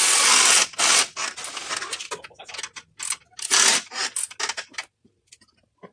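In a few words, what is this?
ratchet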